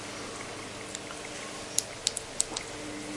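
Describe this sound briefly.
Small scattered plastic clicks and handling noises as a car cruise-control switch module's circuit board and rubber button pads are pressed back into its plastic housing by hand. A faint steady hum runs underneath.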